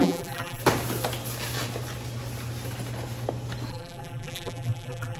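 Cardboard product box handled and lifted: a loud bump and rustle at the start, a light tap about half a second in, then a few faint taps over a steady low hum.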